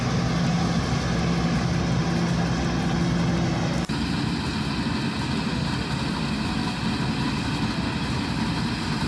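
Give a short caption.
Claas Crop Tiger 40 combine harvester running steadily while cutting rice: its engine and header machinery working together.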